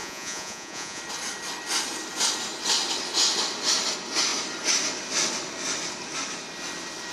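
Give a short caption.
Union Pacific manifest freight train's autorack cars rolling past: a steady rumble of steel wheels on rail.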